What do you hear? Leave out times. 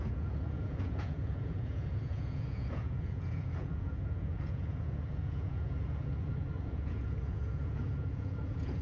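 Passenger train rolling into a station: a steady low rumble of wheels and coaches, with scattered clicks over the rail joints and a faint high steady whine.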